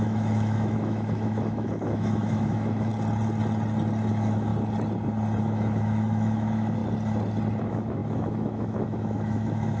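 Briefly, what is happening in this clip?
Combine harvester running steadily while harvesting rice: a constant, even engine drone with the noise of its working machinery.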